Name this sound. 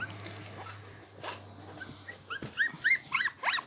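puppy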